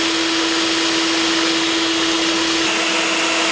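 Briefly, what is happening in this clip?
Electric stand mixer running at a steady speed, beating cake batter; its motor gives a constant, even hum.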